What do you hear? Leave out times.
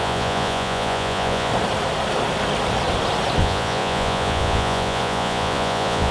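Steady rush of stream water pouring over a small spillway and riffling past.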